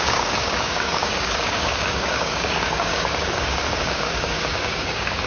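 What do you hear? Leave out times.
Breaded swordfish pieces deep-frying in hot oil: a steady bubbling sizzle with scattered small crackles.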